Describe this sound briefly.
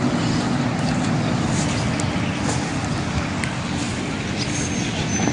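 Steady low background rumble, even throughout, with a few faint clicks.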